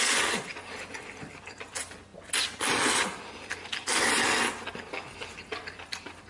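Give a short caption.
Close-up slurping of instant noodles and broth from a bowl.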